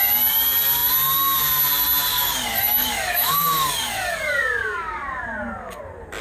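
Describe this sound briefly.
Radio-control Twin Otter model's two motors spinning its propellers on the ground.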